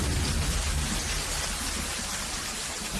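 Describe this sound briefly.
Heavy rain falling steadily.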